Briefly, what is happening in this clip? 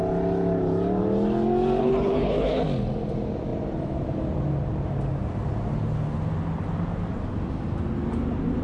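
Road traffic alongside a sidewalk: a steady rumble of cars.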